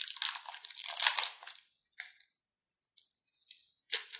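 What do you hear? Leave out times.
Plastic piping bag full of small foam beads crinkling and crackling in the hands as it is squeezed and the beads are pushed out.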